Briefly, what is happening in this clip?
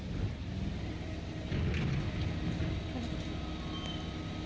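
Waste collection truck's engine running steadily.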